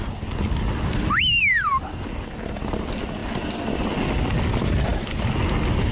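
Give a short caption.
Wind buffeting the microphone over the rumble of a mountain bike rolling fast down a trail.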